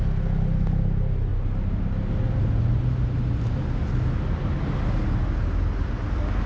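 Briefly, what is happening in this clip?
Road traffic on a city street: cars running and passing, a steady low noise that swells and eases.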